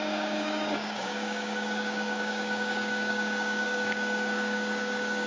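Snapmaker 2.0 3D printer's stepper motors whining steadily as the axes travel home at the end of a print, over a constant hum; the whine shifts to a new pitch about a second in.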